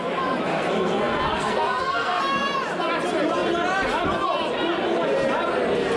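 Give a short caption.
Crowd of spectators in a large hall talking and calling out, many voices overlapping at once.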